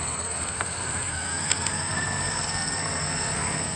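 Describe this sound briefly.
EMD SD40-2 diesel locomotive, a 16-cylinder two-stroke, moving slowly with freight cars and growing louder as it approaches. Its engine rumbles low beneath high, wavering squeals from the wheels. Insects trill steadily throughout.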